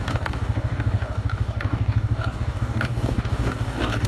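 ATV engine running steadily as the quad crawls over rocky ground, with scattered sharp clicks and knocks from the rough trail.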